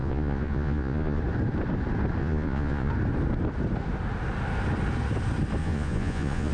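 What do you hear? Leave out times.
Wind rushing over a race bike's onboard camera microphone at racing speed: a loud, steady rush with little change throughout.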